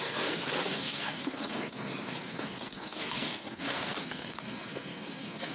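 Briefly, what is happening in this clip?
Crickets chirring in a steady chorus, a continuous high-pitched drone at two pitches.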